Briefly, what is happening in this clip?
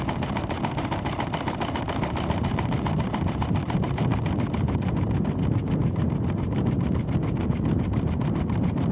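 Steady rushing noise with a fast, even rattle from a camera riding on a weather balloon payload in flight.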